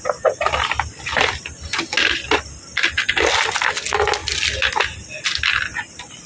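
Irregular clicks, knocks and rustles of hands handling hard plastic gear: a fusion splicer's lid and its plastic carrying case. They stop about six seconds in.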